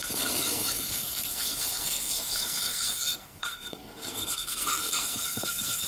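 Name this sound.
running water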